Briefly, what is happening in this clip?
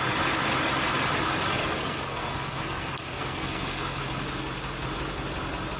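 2000 Blue Bird Mini Bird school bus engine idling with a steady hum.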